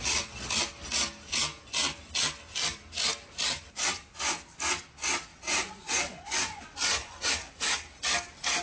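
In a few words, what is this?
hand scraping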